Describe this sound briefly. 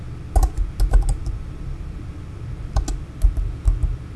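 Computer keyboard typing: irregular runs of key clicks with short pauses between them.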